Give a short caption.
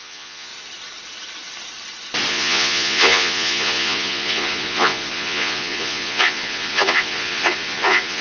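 Diced ham and corn sizzling in a frying pan on a gas camping stove, with a spoon clinking and scraping against the pan as the food is stirred and more ingredients are added.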